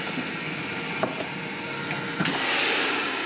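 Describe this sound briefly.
Philips airfryer being loaded and switched on: a few clicks and knocks and a short high beep.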